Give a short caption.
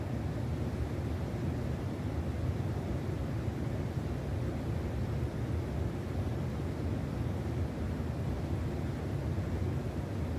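River water rushing steadily, an even noise that does not change.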